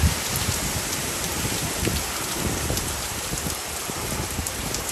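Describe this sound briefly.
Steady rain falling on the garden and lawn in hurricane wind.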